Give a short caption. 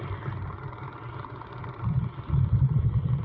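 Scuba diver breathing through a regulator underwater.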